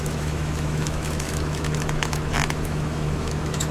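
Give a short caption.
A steady whirring hum with a constant low drone, from a running machine. Over it come a few sharp clicks and rattles as a plastic fuel pump and sender assembly is handled.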